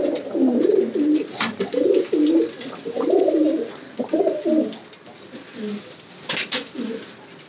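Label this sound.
pigeon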